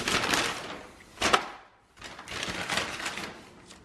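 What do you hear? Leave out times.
Paper takeaway bag rustling and crinkling as it is handled and emptied, with sharp knocks as cardboard nugget boxes and plastic sauce tubs are set down on a hard countertop.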